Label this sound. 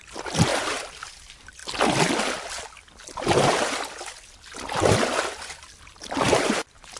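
water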